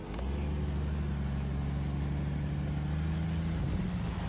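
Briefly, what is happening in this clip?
A car engine running in traffic.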